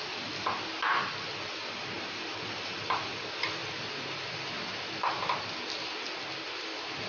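A steel spoon clinking and tapping as vegetable filling is spread over rolled-out dough: about six short knocks in three pairs, each with a brief ring, the loudest about half a second in.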